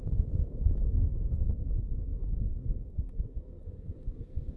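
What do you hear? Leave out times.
Wind buffeting the microphone of a cyclist riding a bicycle, a loud low rumble that rises and falls.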